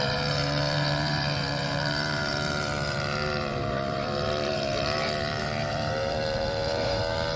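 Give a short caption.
Radio-controlled Piper J-3 Cub float-plane model in flight, its motor and propeller making a whine that rises and falls in pitch several times as the plane circles and passes.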